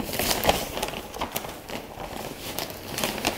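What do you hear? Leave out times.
Potting mix being scooped and poured into a garden box.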